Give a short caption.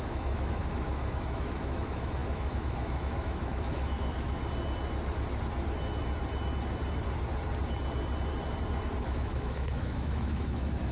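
Interior noise of a Class 166 Turbo diesel multiple unit: the steady low rumble of its six-cylinder turbo-diesel engines and running gear as the train slows into a station, stands, and pulls away again.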